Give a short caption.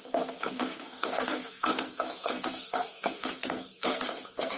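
Spatula scraping and knocking against the pan as a thick masala paste is stirred and sautéed in oil, with a faint sizzle underneath.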